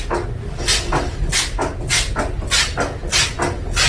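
Hand-pumped trigger spray bottle squirting a Dawn-and-vinegar cleaner onto a glass shower door: a quick series of short hissing sprays, the stronger ones about every half second.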